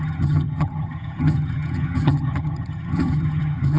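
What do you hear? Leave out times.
Water rushing along the hull of a pair-oared rowing shell under way.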